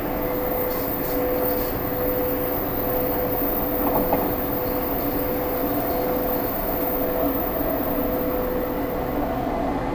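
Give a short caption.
E231 series 1000 commuter train running, heard at the gangway plates between cars: steady running and rail noise with a constant tone from its unrenewed Hitachi IGBT-VVVF inverter.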